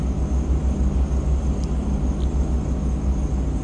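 Steady low rumble with a soft hiss of background noise, with two faint ticks around the middle.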